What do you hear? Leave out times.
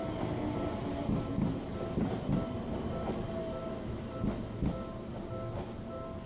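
A Japanese level-crossing alarm rings on and on in a steady repeating tone while a Seibu electric commuter train passes over the crossing. The train's wheels clack in quick pairs over the rail joints, and a motor whine falls in pitch as the train slows.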